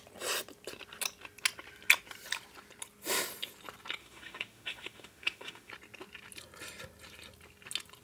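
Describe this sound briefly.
Close-up chewing and wet mouth sounds of a person eating tteokbokki rice cakes and fried snacks, picked up by a clip-on microphone.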